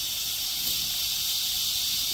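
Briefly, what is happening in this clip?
Compressed air hissing at a valve-seat cutting machine: a long steady hiss.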